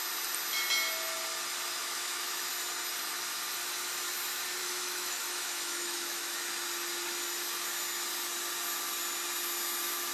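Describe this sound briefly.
Stand-mounted electric diamond core drill running steadily with a constant motor whine and hum, its water-cooled core bit cutting into a concrete floor as the feed handle is turned.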